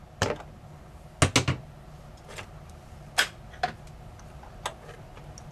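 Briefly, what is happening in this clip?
About a dozen scattered, sharp clicks and light taps, some in quick pairs, of a hand tool and screw knocking against the sheet-metal chassis and plastic housing of an old computer's monitor assembly as its last screw is backed out.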